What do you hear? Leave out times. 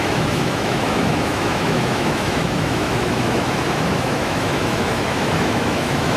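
Steady, even noise of a fish-processing line at work, conveyor machinery and running water on a factory ship's processing deck.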